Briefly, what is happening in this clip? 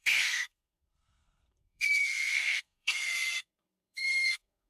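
Weasel giving a series of short, high-pitched calls, about fourteen in all, unevenly spaced with dead silence between them.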